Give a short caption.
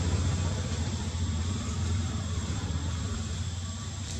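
A motor vehicle's engine running steadily as a low hum with road-like noise over it.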